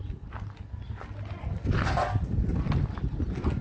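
Dogs snuffling and moving about close by on gravel, a low rough sound that grows louder about two seconds in, with a brief breathy hiss just after.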